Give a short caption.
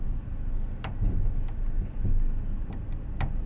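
Steady low rumble of a car moving slowly, heard from inside the cabin, with about ten irregular knocks and clicks scattered through it.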